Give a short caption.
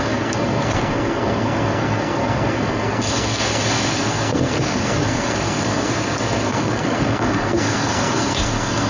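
Thin pancakes frying in a stainless steel pan: a steady sizzle with several louder hissing surges, as when batter goes into the hot pan. Scattered clinks and knocks of the pan and a plastic spatula come through.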